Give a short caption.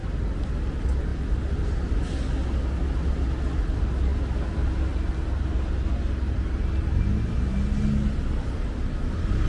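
Road traffic on a busy city street: a steady low rumble of passing cars and buses.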